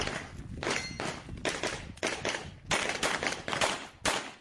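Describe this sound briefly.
A semi-automatic pistol fired in rapid strings of shots, mostly in quick pairs, as in a practical-shooting course of fire.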